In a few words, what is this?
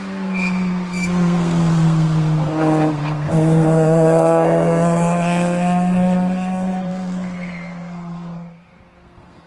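car engine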